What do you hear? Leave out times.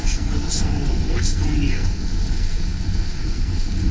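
Steady low road and engine rumble inside the cab of a Pilote G740 motorhome cruising at motorway speed.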